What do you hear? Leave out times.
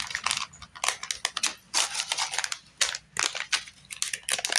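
Crinkling of a plastic packaging pouch and rustling of stiff paper die-cut pieces as they are handled and pulled out. The noise comes in irregular bursts.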